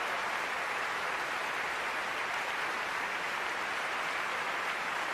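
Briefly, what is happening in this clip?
Large concert-hall audience applauding steadily, a dense even clatter of many hands.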